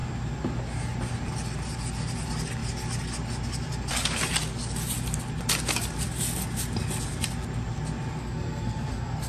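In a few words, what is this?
hum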